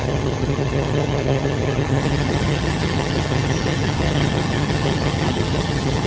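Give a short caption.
Moving passenger train heard from on board: a steady rumble of wheels on the track, with clickety-clack from the rail joints.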